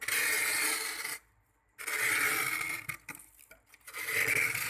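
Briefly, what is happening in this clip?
A hand-held blade scraping thick frost and ice off the inside walls of a freezer, in repeated scraping strokes with short pauses between.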